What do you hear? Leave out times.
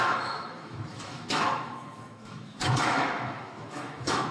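Squash rally.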